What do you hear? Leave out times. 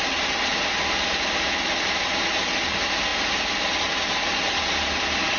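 Band sawmill running steadily, its blade sawing a log of small-leaf acacia: a constant machine hum with a few held tones over the hiss of the cut.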